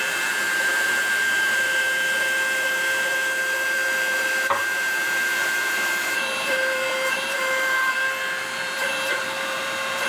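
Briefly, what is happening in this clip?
Hydraulic shop press's pump motor running with a steady hum and whine while the ram presses a steel shaft into the hub of a welding-positioner turntable plate.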